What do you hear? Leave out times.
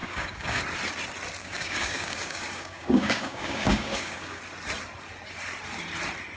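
Household handling noise: scattered knocks and clacks of objects being picked up and set down on a hard surface, between stretches of rustling, with five or so sharper knocks spread through.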